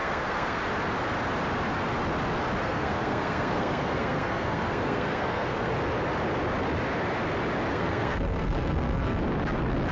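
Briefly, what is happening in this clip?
A high-power rocket's motor firing and air rushing past its onboard camera as the rocket climbs: a loud, steady rushing noise throughout.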